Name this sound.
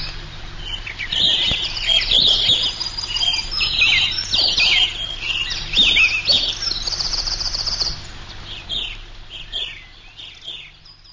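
coot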